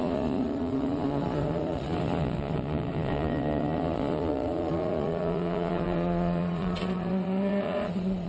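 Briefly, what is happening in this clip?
Turbocharged Peugeot 205 GTi race car engine heard from inside the cabin, pulling hard on track.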